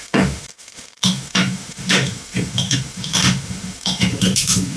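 Plastic K'nex pieces clicking and knocking as they are handled and fitted onto the car: a quick run of faint clicks, two or three a second.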